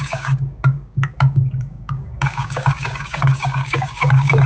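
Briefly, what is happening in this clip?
A metal spoon stirring thick yogurt raita in a stainless steel bowl.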